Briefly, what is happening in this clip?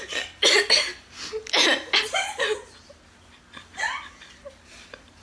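A young woman laughing helplessly in several separate fits.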